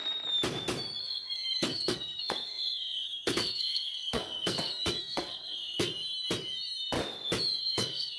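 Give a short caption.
A firework barrage firing a rapid string of shots, each with a high whistle that slides slightly down in pitch, for about two-thirds of the time.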